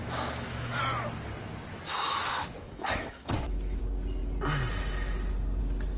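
A car door slams shut about halfway through. After it comes a steady low hum, as of a car's engine heard from inside the cabin. Before the slam there is a short, sharp, rushing breath, and just after it a brief low falling moan.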